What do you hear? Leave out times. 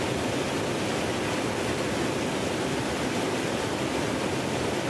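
Small waterfall cascading over rock ledges into a shallow stream: a steady rush of falling and splashing water.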